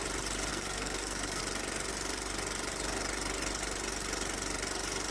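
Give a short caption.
8 mm film projector running, a steady whirring rattle of the film transport that carries on unbroken.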